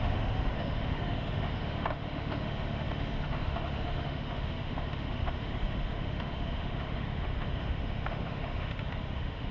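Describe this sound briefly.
Motor scooter engine running steadily while riding along a road, mixed with heavy wind buffeting on the scooter-mounted camera microphone.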